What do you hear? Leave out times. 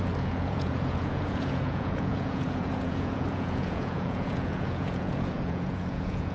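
Low, steady drone of a ship's diesel engine under a hiss of wind and water.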